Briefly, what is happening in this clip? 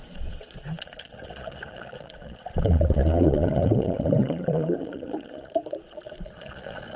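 Scuba divers' exhaled air bubbling out of their regulators, heard underwater.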